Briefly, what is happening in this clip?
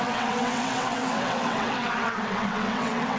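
A pack of four-cylinder Super 4 late model stock cars racing around a short oval. Their engines run hard, with several engine notes rising and falling in pitch as the cars lap.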